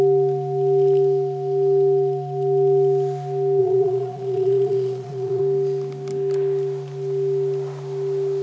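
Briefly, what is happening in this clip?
Large brass Buddhist bowl bell ringing with a deep tone and a few higher overtones, fading slowly with a steady wavering pulse.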